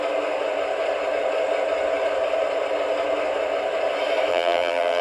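ESU LokSound XL V4.0 sound decoder in a Piko G scale BR-199 model playing a steady diesel locomotive running sound through the model's small onboard speaker, with the locomotive standing still.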